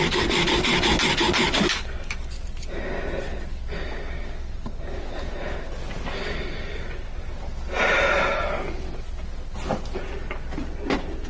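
Bow drill fire-making: a wooden drill spun back and forth by a bow grinds into a wooden hearth board in rapid rasping strokes, about four a second, to raise a glowing ember. The strokes stop about one and a half seconds in. Quiet rustling follows, with a swell about seven and a half seconds in and a single sharp tap near the end.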